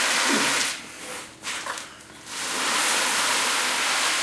Dragging a body across a concrete floor
Somebody grunts as they drag a dead body across a concrete floor.
Hear all of my packs here.
field-recording, murderer, killer, scrape, dead-body, staged, foley-sound, floor, cadaver, assassin, ground, scraping, body, drag, dragging, crime-scene, grunt, heavy, corpse, coverup, hitman, crimescene, basement, foley, true-crime